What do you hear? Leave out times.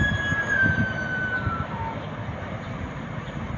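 Street traffic and construction machinery.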